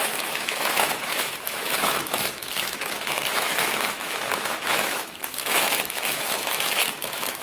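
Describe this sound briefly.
Clear plastic bag and poly mailer crinkling as a sweatshirt is stuffed into the bag and the mailer is pressed shut, in long stretches with a few short pauses.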